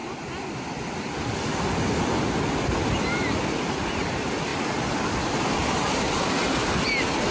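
Ocean surf breaking and rushing up over the shallows, close by, growing steadily louder as the waves come in.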